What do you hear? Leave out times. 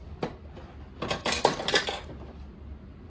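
Small objects clicking, tapping and rustling as they are handled close to the microphone.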